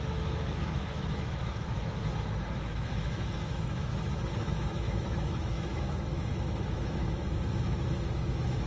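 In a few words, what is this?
combine harvester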